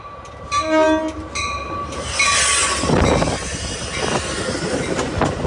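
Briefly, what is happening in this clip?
Metra commuter train passing close alongside a station platform.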